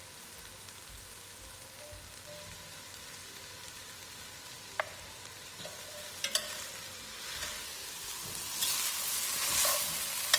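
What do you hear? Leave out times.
Ground turkey and vegetables sizzling in an enamelled Dutch oven, a steady hiss with a few sharp clicks.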